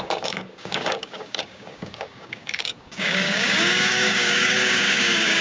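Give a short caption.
Electric drill running.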